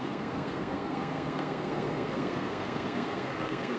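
Steady outdoor street background noise, a low rumble like traffic, fading up at the start.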